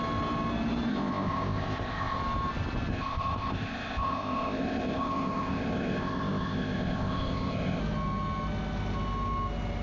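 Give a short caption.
Mack AMI 335 diesel engine running at raised revs while the Galbreath hydraulic roll-off hoist lowers.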